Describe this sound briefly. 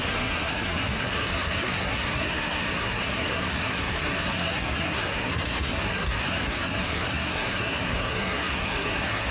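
Steady fan-like room hum with a few faint, scattered clicks from a computer mouse and keyboard as a spreadsheet is being worked.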